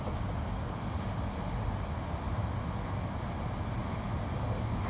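Electric suburban train running, a steady rumble of wheels on rail and running gear heard from inside the carriage as it pulls out of the station.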